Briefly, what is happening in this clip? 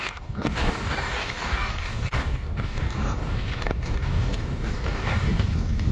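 Wind buffeting a GoPro Hero8's microphone during a fast ski descent, with skis hissing and scraping over packed snow in surges as they turn.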